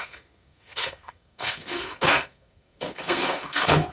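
A handful of short scuffs and knocks with quiet gaps between them, the loudest a little over two seconds in and a cluster near the end: footsteps and handling noise as someone gets up and walks past the bike.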